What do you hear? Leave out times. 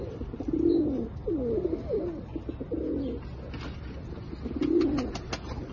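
A flock of domestic pigeons cooing, many overlapping coos repeating throughout.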